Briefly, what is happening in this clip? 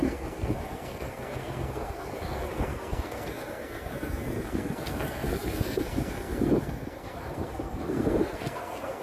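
Wind buffeting a phone microphone outdoors: an irregular low rumble that swells and drops in gusts.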